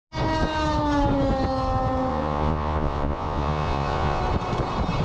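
A moving train's steady rumble with a train horn sounding over it for about two seconds, its pitch sliding slowly down; the sound drops out for a moment just before the horn starts.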